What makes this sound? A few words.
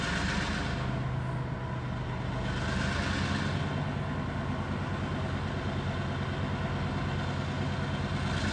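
diesel locomotive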